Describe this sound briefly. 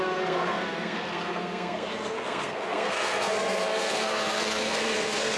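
Several racing hydroplanes running at high revs on the water, their engine notes overlapping and rising and falling in pitch as they race around the course.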